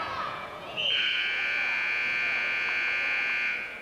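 Gym scoreboard buzzer sounding one steady, high tone for nearly three seconds, starting about a second in: the signal that a wrestling period has ended. Spectators shout over the first second.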